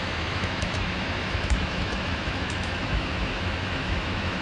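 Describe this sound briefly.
A few scattered clicks of a computer mouse and keyboard while a spreadsheet tab is renamed, over a steady faint hiss.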